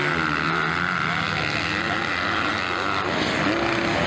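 Several motocross bike engines revving up and down as the bikes race around the track, the pitch rising and falling as the riders work the throttle and shift.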